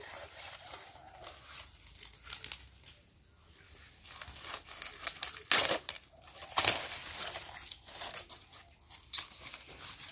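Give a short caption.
Dry, papery shield fronds of a staghorn fern crackling and tearing as the plant is pulled apart and cut with a knife. The crackling comes in irregular bursts with sharp snaps.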